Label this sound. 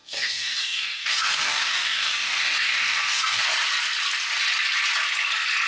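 pouring milk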